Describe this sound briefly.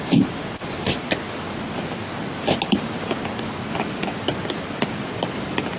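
Apple Pencil tip tapping and clicking on the glass of an iPad screen during handwriting: faint, irregular taps.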